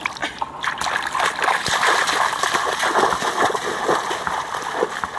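Feet splashing through shallow muddy water as a person wades quickly, a dense run of irregular splashes that cuts off suddenly at the end.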